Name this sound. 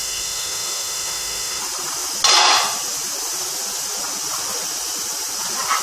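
pot lid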